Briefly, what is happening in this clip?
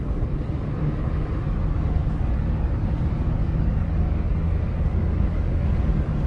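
Nissan March hatchback driving along a paved road, heard from inside the cabin: a steady low drone of engine and tyres.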